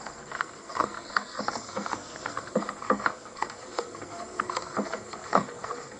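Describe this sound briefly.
Homemade slime mix of glue, detergent, baking soda and boric-acid water being stirred in a plastic tub, making many small irregular clicks and sticky taps.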